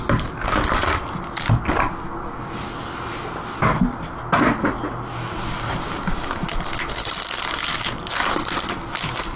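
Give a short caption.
Trading card packs being handled, set down on the table and torn open: irregular crinkling and tearing of the pack wrappers, with sharp clicks and taps in clusters.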